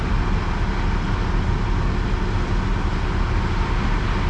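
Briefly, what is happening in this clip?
Heavy diesel engine of a Grove mobile crane running steadily under load while it holds the chiller.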